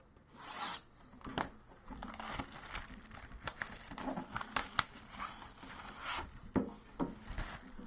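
Plastic shrink wrap being torn and peeled off a sealed box of trading cards, crinkling with a run of sharp snaps that starts about half a second in.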